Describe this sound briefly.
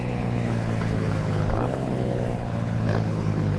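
Motorcycle engine heard from the rider's own bike.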